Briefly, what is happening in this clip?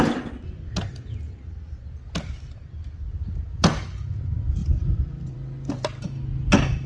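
Sharp chopping knocks of a butcher's blade on goat bone and a wooden chopping block, about ten irregular strikes, over a low wind rumble.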